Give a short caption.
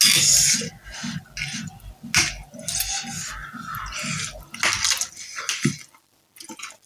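Two people eating spicy instant noodles at close range: chewing, with metal forks clicking and scraping against the plates in scattered sharp knocks.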